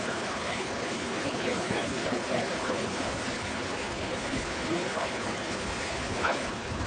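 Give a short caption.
Steady rush of a fast mountain river's whitewater rapids.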